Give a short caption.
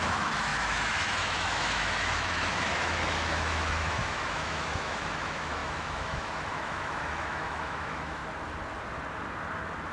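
Jet aircraft engine noise heard from a distance.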